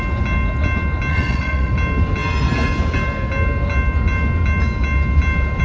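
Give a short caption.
A train running past with a steady low rumble, over a continuous ringing tone and an even, fast ticking.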